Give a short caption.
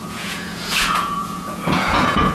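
Plate-loaded barbell clunking and knocking in an irregular series of short hits while deadlifts are lifted and lowered.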